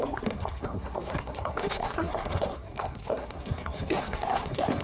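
A Bernese mountain dog chewing a dried tendon chew: a run of irregular short crunches and clicks.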